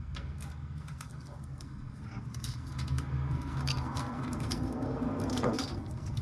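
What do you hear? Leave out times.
Scattered clinks and clicks of metal hand tools being handled, over a steady low hum.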